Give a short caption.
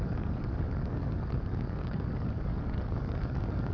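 Steady heavy wind rumble on the microphone of a motorcycle at speed. The 2007 Honda Shadow Aero 750's V-twin engine runs underneath, its pitch drifting slightly up and down.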